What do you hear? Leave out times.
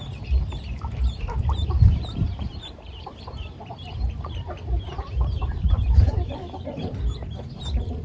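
A brood of Pekin ducklings peeping together: a dense, continuous chorus of short high chirps.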